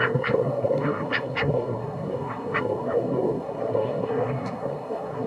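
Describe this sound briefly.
White domestic ducks quacking in frequent short calls.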